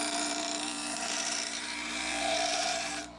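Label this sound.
bench grinder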